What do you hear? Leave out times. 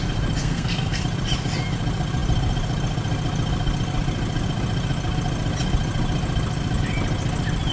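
Outboard motor idling with a steady low hum, under faint splashes of hands in the water and a few faint bird chirps.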